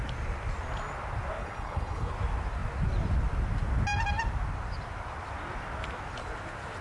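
Low, gusting rumble of wind on the microphone over an open field, with one short, high toot about four seconds in.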